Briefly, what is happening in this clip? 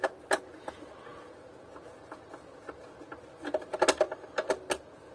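A screwdriver working screws out of a vacuum cleaner's plastic housing, with the plastic being handled: irregular small clicks and scrapes that come in short clusters.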